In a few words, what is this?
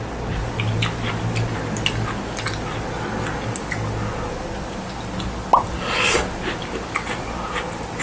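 spoon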